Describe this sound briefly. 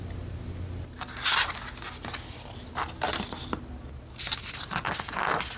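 Hands unpacking paper, card and plastic packaging.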